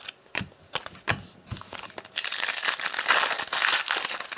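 A few light clicks and taps of cards being handled, then from about two seconds in a loud, continuous crinkling of a foil trading-card pack wrapper being torn open.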